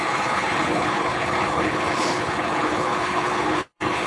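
Electric stand mixer running steadily, a motor hum with a thin whine, as it mixes muffin batter. The sound cuts out for a split second near the end.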